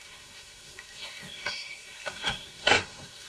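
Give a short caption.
Water pouring and trickling over a wooden undershot waterwheel as it turns, with occasional sharp wooden knocks.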